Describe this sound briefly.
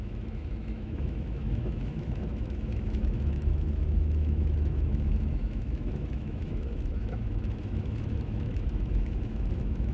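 Car cabin noise in the rain: a steady low engine and road drone that shifts as the car moves off and drives on, with tyres on wet pavement.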